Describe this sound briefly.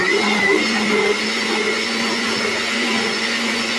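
Countertop blender running at a steady pitch, puréeing a tomato salsa with grilled jalapeños and cilantro.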